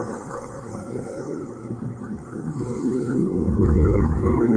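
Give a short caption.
Underwater recording of scuba divers breathing through their regulators: a steady low water noise.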